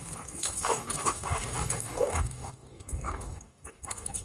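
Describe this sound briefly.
Several dogs play-fighting at close range: scattered brief yips and whines over scuffling and rustling, with knocks as the dogs bump against the microphone.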